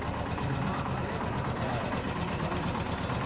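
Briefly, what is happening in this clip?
Old tractor engine idling with a fast, regular beat under crowd chatter.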